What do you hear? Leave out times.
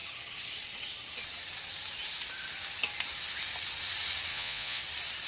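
Sliced onions sizzling in hot oil in a metal kadai, stirred with a spatula that clicks and scrapes against the pan.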